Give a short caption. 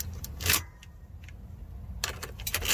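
Car keys jangling on their ring.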